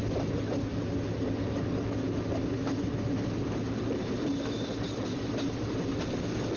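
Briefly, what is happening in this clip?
A moving railcar heard from inside: a steady engine drone with the run of wheels on the rails and faint clicks over rail joints.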